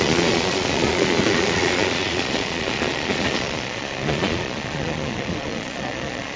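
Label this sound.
electric train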